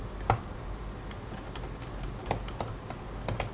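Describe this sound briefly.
Small, sharp clicks at irregular intervals as a screwdriver works a screw in a laptop's plastic base.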